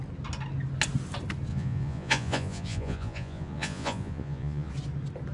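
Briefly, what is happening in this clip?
Push-button outdoor beach shower pressed and spraying water, with scattered sharp taps and clicks.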